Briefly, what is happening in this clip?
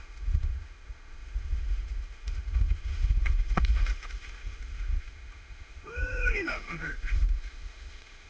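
Irregular low rumbling buffets of wind and movement on a head-mounted camera's microphone as the wearer walks down a dirt forest trail, over a faint steady rush of the river below.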